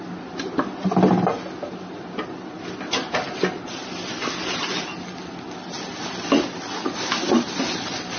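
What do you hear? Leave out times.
Aluminium pans knocking and clanking against each other a few times.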